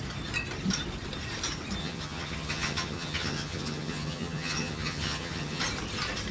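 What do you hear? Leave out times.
Manure spreader's mechanism running: a steady low rumble with rapid, irregular clicking and rattling.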